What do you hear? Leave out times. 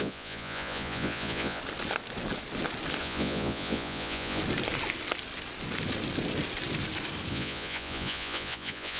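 Bicycle descending a rough downhill trail: tyres rolling over dirt and grass and the bike rattling, heard as a dense crackling rush full of small knocks.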